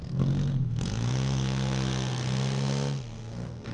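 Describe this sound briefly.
Compact demolition derby car's engine revving up and down again and again as the car accelerates and backs off.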